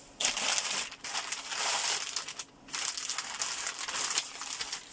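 Face mask packaging bag crinkling as it is handled, in stretches with a short pause near the middle.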